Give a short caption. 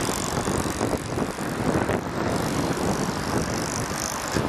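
Wind buffeting the microphone over the steady running of a Liebherr mobile crane's diesel engine during a lift.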